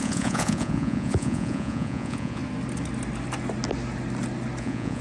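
A foil-wrapped brisket being handled: light crinkling of aluminium foil, a soft knock about one and a half seconds in and a sharp click near four seconds in, over a steady low outdoor hum.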